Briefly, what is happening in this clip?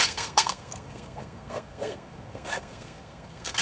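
Camping gear being handled: scattered clicks and clinks.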